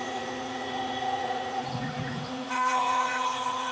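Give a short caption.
The Stepcraft M1000 CNC router's 1 kW milling motor runs with a steady whine while a surfacing bit face-mills the top of a wooden panel in back-and-forth passes.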